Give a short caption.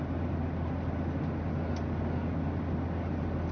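Steady cabin noise of an airliner in flight: an unbroken low drone of engines and rushing air, with a faint steady whine above it.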